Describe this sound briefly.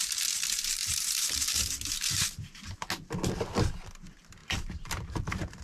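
Salt being sprinkled over dry rice in a foil-lined baking pan.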